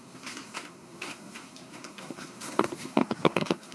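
Rummaging for an eyeliner among makeup things: light rustling and small clicks, then a quick run of sharp clacks a little under three seconds in.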